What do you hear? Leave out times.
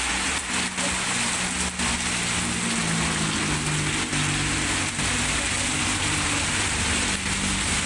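Heavy rain pouring steadily onto a wet street, a dense hiss with fine pattering.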